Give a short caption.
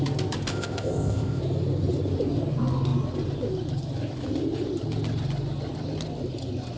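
Domestic pigeons cooing: a continuous low, warbling coo, with a few faint clicks.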